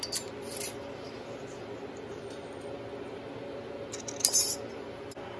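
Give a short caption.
Tin snips cutting strips of thin steel shim stock: a few short, crisp snips.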